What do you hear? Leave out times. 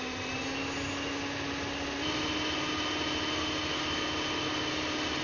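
Sunbeam Mixmaster stand mixer running, its beaters whipping cream in a glass bowl.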